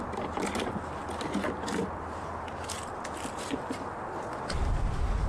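Wooden hive frames being handled in an empty wooden brood box: a sharp click, then a string of light clicks and knocks, with a few more later. A low rumble comes in near the end.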